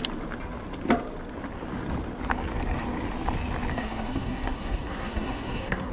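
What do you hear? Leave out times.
Mountain bike riding a dirt trail: tyre noise with many sharp rattles and knocks from the bike over rough ground, plus a steady low hum.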